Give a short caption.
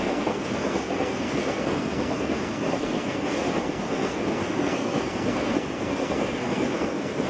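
Electric locomotive horns of a WAP-4 express and a WAG-7 freight engine blaring.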